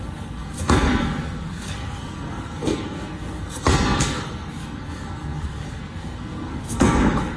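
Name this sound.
slam ball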